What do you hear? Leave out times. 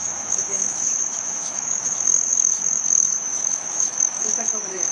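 A swarm of hummingbirds feeding: a steady high-pitched whine from many beating wings, with frequent short chips over it.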